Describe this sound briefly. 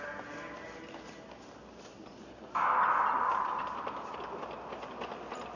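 Start of a speed skating race in an echoing indoor oval.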